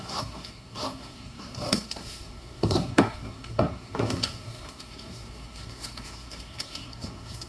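Paper pattern pieces being handled and stuck down on a work surface: several light knocks and rustles in the first half, then only faint small ticks.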